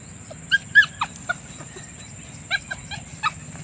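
Small black puppy giving short, high-pitched yips and whimpers: a cluster of about four around a second in and another cluster of about four near the end.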